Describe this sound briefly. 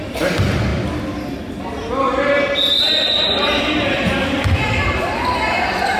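A basketball bouncing a few separate times on a hardwood gym floor, under echoing voices of players and spectators.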